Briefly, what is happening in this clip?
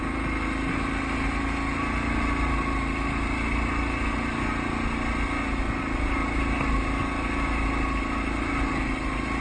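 ATV engine running steadily under load as the quad climbs a rocky hill trail, with a low rumble throughout.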